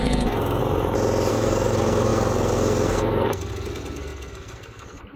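Old engine-driven welding generator running steadily, its engine note dropping sharply about three and a half seconds in and fading away over the next two seconds.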